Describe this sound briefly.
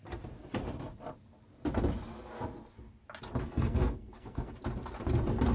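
Irregular clunks, thuds and scraping as a loaded fridge is shifted off an Alu-Cab tilting fridge slide and the slide's metal tray is handled and lifted off.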